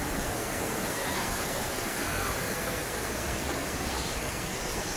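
Steady hiss and wash of ocean surf on a sandy beach.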